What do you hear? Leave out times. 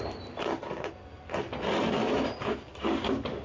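Cardboard box being opened by hand: a small pointed tool scrapes and picks at the packing tape on the top flap.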